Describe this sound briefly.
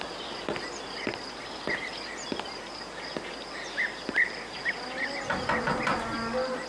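A steady, pulsing insect trill, with many short high chirps over it and scattered light clicks and knocks.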